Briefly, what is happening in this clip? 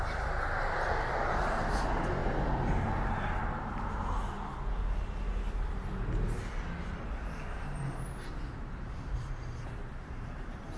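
A road vehicle passing.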